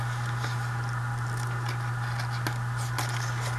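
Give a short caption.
A steady low electrical hum.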